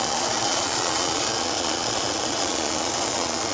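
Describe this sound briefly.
Steady cabin noise of a Boeing 737-500 in flight, heard from inside the cabin: the drone of its CFM56-3 jet engines and the rush of air over the fuselage. A steady low hum runs through it.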